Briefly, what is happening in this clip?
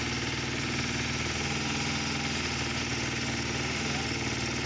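Engine of a small movable backhoe running steadily at a constant speed while the machine digs.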